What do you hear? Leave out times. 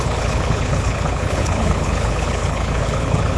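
An Eicher tractor's diesel engine running steadily under load, belt-driving a Harnam paddy thresher at work.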